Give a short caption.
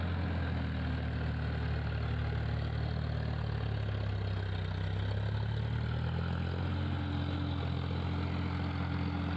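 Indo Farm 3048 tractor's diesel engine running steadily under load as it drags an implement through flooded paddy mud.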